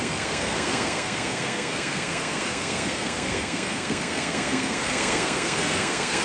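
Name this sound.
ocean waves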